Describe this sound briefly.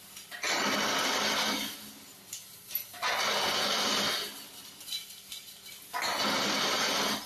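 Chain-link fence mesh weaving machine running in cycles.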